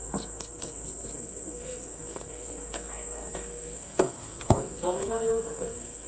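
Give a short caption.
Steady, high-pitched chorus of insects shrilling.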